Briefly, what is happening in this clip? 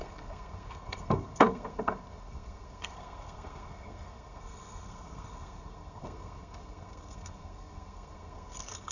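A largemouth bass splashing at the side of an aluminum jon boat as it is landed.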